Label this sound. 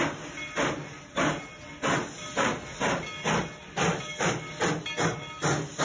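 steam locomotive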